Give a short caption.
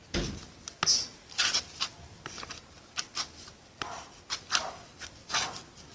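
Spoon stirring fluffy slime in a bowl: irregular clicks and scrapes against the bowl as borax solution is worked into the glue and shaving cream and the slime begins to form.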